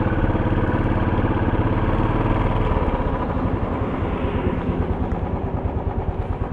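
Royal Enfield motorcycle engine running under way with a steady exhaust beat. About three seconds in it eases off a little, and the separate exhaust pulses come through more clearly.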